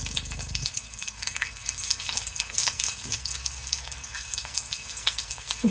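Thick bone-in pork chop searing in oil in a cast-iron skillet: a steady sizzle with many small crackling pops. About five and a half seconds in there is a brief low thump as the microphone is handled close to the pan.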